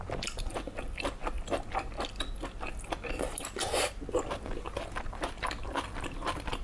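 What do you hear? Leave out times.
Close-miked chewing and biting of soft, chewy cooked intestines, with wet mouth clicks throughout. Several louder slurps come through it as long strips are sucked in from the chopsticks.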